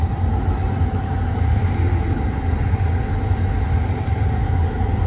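Steady low rumble of a 285-series Sunrise Seto sleeper train running, heard from inside a compartment, with a faint steady hum above it.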